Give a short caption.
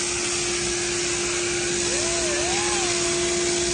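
Vacuum motor of an upholstery extractor running with a steady hum, while a drill-driven brush scrubs foamed fabric seat upholstery.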